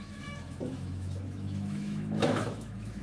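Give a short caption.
Dishes and cutlery clattering at a kitchen sink.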